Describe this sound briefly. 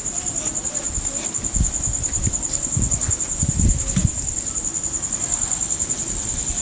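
A steady, high-pitched insect trill that goes on unbroken.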